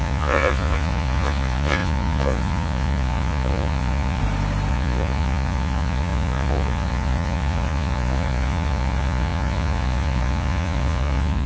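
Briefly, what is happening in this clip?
Engine of a SoloTrak tracked post driver running steadily.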